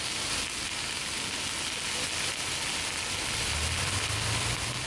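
Diced potatoes and onions sizzling as they sauté in a cast-iron Dutch oven: a steady frying hiss. A low hum joins about three and a half seconds in.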